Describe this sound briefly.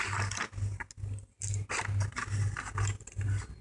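Cardboard box of slate pencils being torn open and handled.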